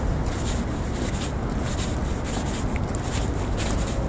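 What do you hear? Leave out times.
Footsteps and the rustle of clothing from someone walking on pavement, over a steady low background rumble.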